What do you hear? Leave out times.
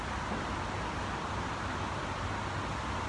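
Wind buffeting the microphone: a low rumble that rises and falls, over an even hiss.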